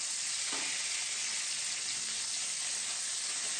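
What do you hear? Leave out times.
Freshly added sliced onions sizzling in hot mustard oil in a non-stick kadai, with a steady hiss. A wooden spatula stirs them through, with a few faint scrapes.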